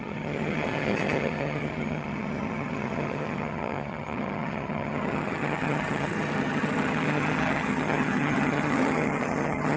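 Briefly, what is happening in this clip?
MAN heavy truck's diesel engine running under load with its tyres on loose gravel.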